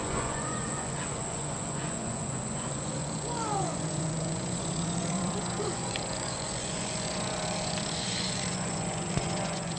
Meramec Landing Park, Valley Park, Missouri, USA - Meramec Landing Park
Afternoon at the Meramec River in Valley Park. Boat passing on river. Boat's wake on river bank. Insects and birds. R/C plane overhead. Dog grunting. Bike freewheeling. Voices.
Missouri, United States of America